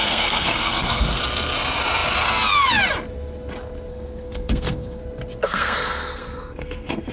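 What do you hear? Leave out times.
MaxxAir roof vent fan running on high, a steady rush of air with a motor hum.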